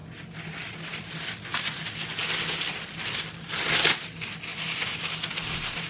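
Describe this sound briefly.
Plastic wrap crinkling and rustling around a wedge of pumpkin while a kitchen knife cuts into the pumpkin.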